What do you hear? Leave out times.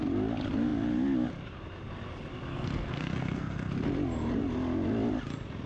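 Off-road dirt bike engine under constant throttle changes, its pitch rising and falling in quick, repeated revs as the rider accelerates and backs off along the trail.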